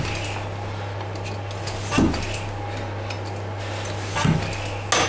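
Hatsan manual high-pressure PCP hand pump being worked in slow, heavy strokes, with a metallic knock at each stroke roughly every two seconds. The pump is stiff and sticking a little as the tank pressure climbs toward 200 bar.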